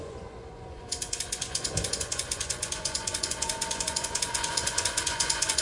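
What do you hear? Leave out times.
A wavering tone.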